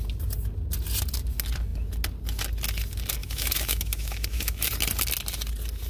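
Plastic trading-card pack wrapper crinkling and rustling, with many small crackles as cards and wrapper are handled, over a low steady hum.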